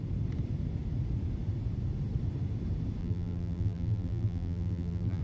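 Steady low rumble of a jet airliner's cabin noise, heard at a window seat over the wing during the descent.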